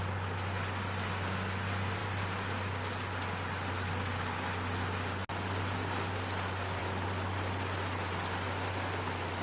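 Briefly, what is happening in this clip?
Komatsu D85E bulldozer's diesel engine running steadily under load with a deep, even hum, as the blade pushes a heap of crushed stone, the rock grinding and scraping along.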